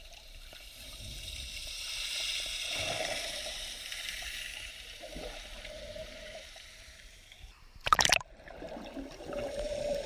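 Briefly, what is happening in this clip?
Sea water sloshing and gurgling close to the microphone while swimming.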